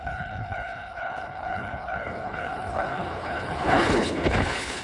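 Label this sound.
train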